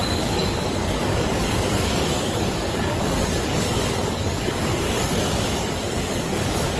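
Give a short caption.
Freight train of empty container flat wagons rolling past at steady speed: a continuous rumble of steel wheels on rail, with a few brief faint high wheel squeals.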